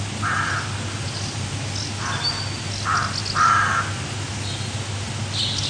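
A crow cawing: four short, harsh caws spread over a few seconds, the last slightly longer, over a steady low hum.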